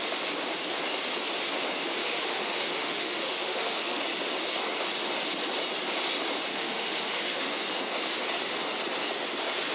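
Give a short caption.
Container freight train hauled by an EF210 electric locomotive passing close by: a steady loud rush of steel wheels on rail with the clickety-clack of wagons over rail joints.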